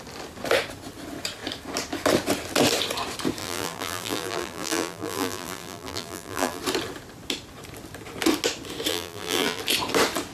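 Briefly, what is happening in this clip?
Utility knife slitting the packing tape on a cardboard box: irregular short scrapes and cuts.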